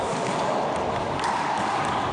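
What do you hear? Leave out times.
A handball rally: the small rubber ball is struck by gloved hands and smacks against the front wall and the wooden gym floor, many sharp hits in an irregular rhythm.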